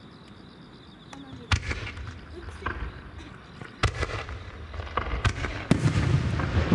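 Aerial fireworks shells bursting: a sharp bang about two seconds in, another about four seconds in, then a quickening run of bangs and crackle with a low rumble near the end.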